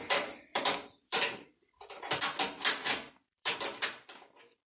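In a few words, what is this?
washing machine leg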